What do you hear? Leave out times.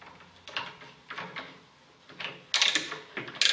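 Nerrad adjustable ratchet tube cutter ratcheting around a copper pipe as its handle is swung back and forth to cut the pipe.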